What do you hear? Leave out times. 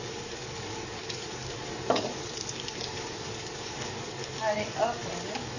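Zucchini galettes frying in a pan: a steady sizzle.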